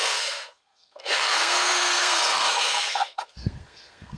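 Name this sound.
electric drill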